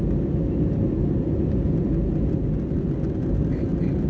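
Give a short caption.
Steady cabin noise of an Airbus A320neo in cruise: an even, deep rush of airflow and engine noise heard from inside the cabin, unchanging throughout.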